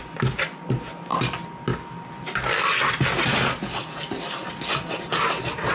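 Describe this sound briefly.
A fork stirring and scraping stiff soda bread dough of flour, buttermilk and raisins in a plastic mixing bowl: stretches of rasping scrapes broken by sharp clicks of the fork against the bowl.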